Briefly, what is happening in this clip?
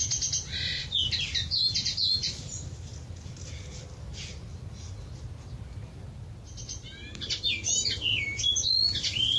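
European robin singing.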